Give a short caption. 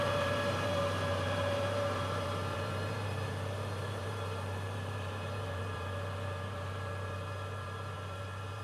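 New Holland TS115 tractor's diesel engine running steadily under load while it pulls a subsoiler ripper through the soil.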